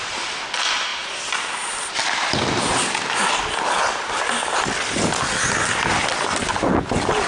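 Ice skate blades scraping and carving on the ice during play, with scattered sharp clicks of sticks and puck; the scraping gets louder about a third of the way in.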